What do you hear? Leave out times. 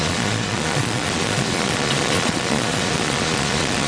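Steady rushing background noise with a low hum, the room noise of a large hall, with no speech.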